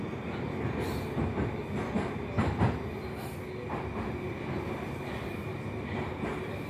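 Moscow-2020 (81-775) metro train heard from inside the car as it runs into a station: a steady rumble of wheels on rail with a faint whine, and a few sharp clicks over rail joints about two and a half seconds in and near the end.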